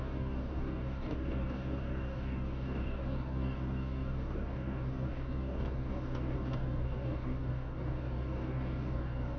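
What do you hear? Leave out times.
Massey Ferguson 5445 tractor's 4.4-litre Perkins common-rail four-cylinder diesel running under steady load while snow ploughing.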